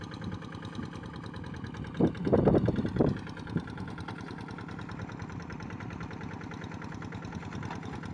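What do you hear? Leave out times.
Single-cylinder Kubota RD85 diesel engine of a two-wheel hand tractor running steadily while the tractor works through flooded paddy mud. It grows louder as the tractor comes closer, with a few brief louder rushes of noise.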